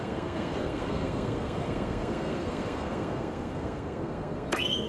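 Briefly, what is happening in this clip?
Surf breaking steadily on a sandy beach, with wind on the microphone.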